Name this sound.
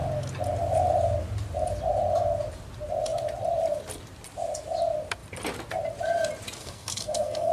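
spotted dove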